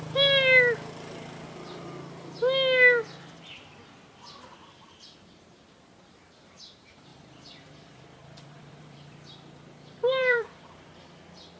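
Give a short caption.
A cat meowing.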